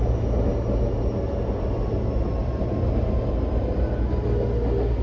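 Running noise inside a Tokyo Metro 05 series subway car: a steady rumble of wheels on rail, with a faint motor whine that falls in pitch in the second half as the train slows for the station.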